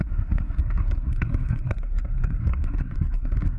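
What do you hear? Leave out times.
Polaris 900 side-by-side driving steadily along a gravel dirt track: engine and drive noise with an unchanging low rumble.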